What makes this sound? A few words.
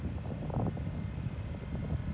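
wind noise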